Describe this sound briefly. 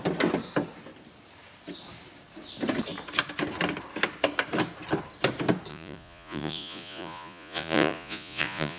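Plastic and metal clicks, knocks and rattles as a car door lock mechanism and its cable are worked out through the access hole of the inner door panel, knocking against the door's sheet metal.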